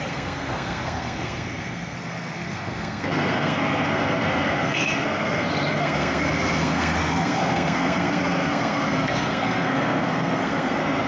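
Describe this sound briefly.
Heavy vehicle engine running steadily.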